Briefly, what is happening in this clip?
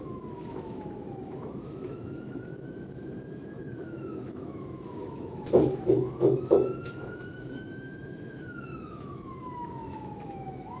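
Siren wailing.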